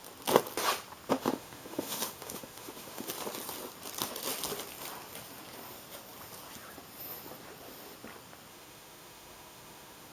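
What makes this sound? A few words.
plastic wrap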